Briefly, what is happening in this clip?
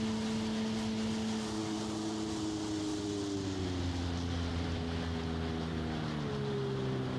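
1997 Yamaha WaveRunner 760's two-stroke twin engine running steadily at wide-open throttle near its top speed of about 52 mph, over a rushing hiss.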